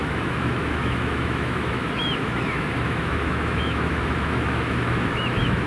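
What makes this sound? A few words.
boat engine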